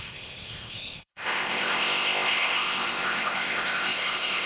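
A workshop machine with a large spinning wheel starts loud just over a second in, after an abrupt cut. It runs steadily, a dense high-pitched whirring noise with faint ringing tones in it. Before it there is about a second of quieter workshop sound.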